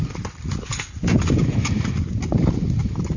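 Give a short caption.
Hoofbeats of a horse cantering laps around a dirt round pen: an irregular run of dull thuds.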